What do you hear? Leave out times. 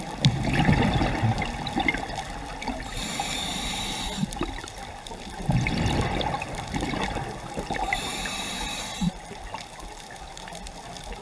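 Scuba diver breathing underwater through a regulator: a hiss with each inhalation.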